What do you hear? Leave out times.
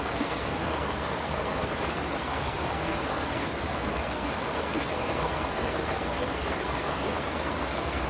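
Shallow mountain river flowing over rocks and pebbles: a steady, unbroken rush of water.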